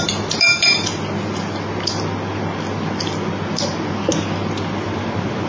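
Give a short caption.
Metal spoon clinking against a ceramic bowl while eating.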